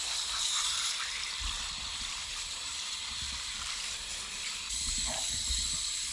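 Garden-hose spray nozzle spraying a steady hiss of water onto a whole palometa on a wooden cutting board, rinsing the slime off the fish. A few low knocks come through under the spray, the strongest near the end.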